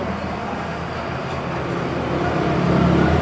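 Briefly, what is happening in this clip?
Busy eatery din: voices talking over a steady low hum.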